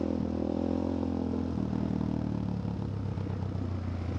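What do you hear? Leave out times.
Single-cylinder off-road engine of the ridden machine running on a dirt trail, its pitch rising and falling as the throttle opens and closes, with clattering knocks from the machine over bumps.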